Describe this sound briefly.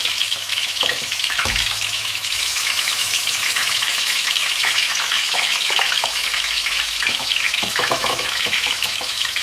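Tofu frying in hot oil in a wok.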